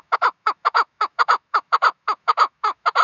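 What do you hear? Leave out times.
Chukar partridge giving its rally call.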